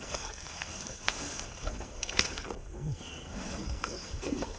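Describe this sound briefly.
Knocks and rustling from handling gear in a small aluminium boat, over a low rumble. After a sudden cut, a quick swish of a fishing rod being cast.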